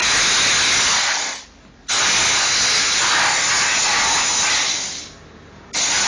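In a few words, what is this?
steam cleaner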